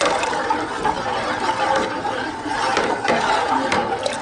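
Long-handled steel spoon stirring milk in a large aluminium pot, scraping and clinking against the metal, with several sharp clicks through the steady scraping.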